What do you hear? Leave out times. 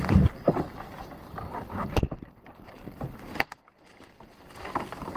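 Rustling and scraping of leaves, branches and clothing against a chest-mounted camera as a stopped mountain biker moves about in the forest undergrowth, with a few heavy knocks.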